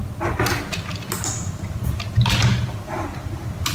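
A few faint, irregular keystroke clicks on a computer keyboard as he types to look up a website.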